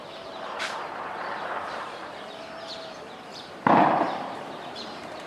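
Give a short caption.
Birds calling: a steady run of short high chirps from small birds, with a few short low coos from doves.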